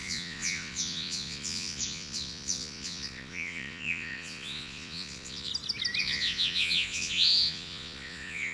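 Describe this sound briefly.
Small birds chirping and singing together, a dense mix of short calls and whistles.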